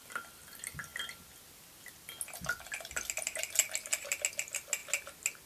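Liquid from a jar of home-canned chicken liver trickling and dripping into a small glass bowl, with light clinks of a metal fork against the glass jar. The drips grow into a quick, dense patter about halfway through, then stop near the end.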